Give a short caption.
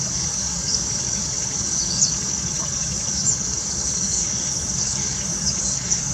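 Steady high-pitched chorus of crickets and other insects.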